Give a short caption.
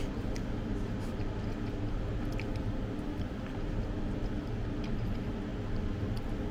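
Paper wrapper of a cone ice cream crinkling and tearing as it is peeled off, in short crackles.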